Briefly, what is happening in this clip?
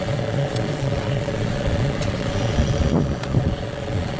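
A steady machine hum holding one pitch, with a few light clicks.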